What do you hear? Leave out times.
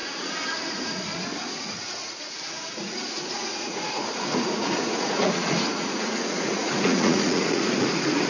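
1964 Märklin H0 Krokodil model locomotive running on the layout track after decades standing unused: its unlubricated drive runs with a steady mechanical running noise, a bit rough.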